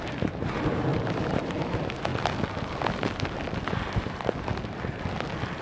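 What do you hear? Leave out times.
Heavy rain and strong gusting wind in a storm.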